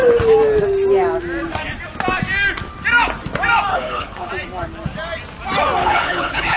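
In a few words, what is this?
players shouting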